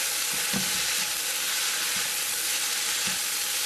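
Rice vermicelli with chives and carrot stir-frying in a hot nonstick pan: a steady sizzle, with a few soft knocks as a wooden spatula turns the noodles.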